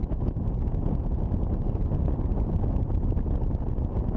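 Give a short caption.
Steady wind rushing over the microphone of a camera on a motorcycle cruising at road speed, a low, even rumble of wind and road noise with no changes.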